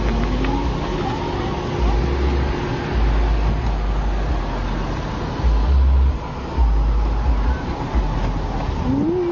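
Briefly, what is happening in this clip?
Wind buffeting the microphone of a camera on a slowly moving ride, as a low rumble in uneven gusts, with a faint steady hum through the first two-thirds.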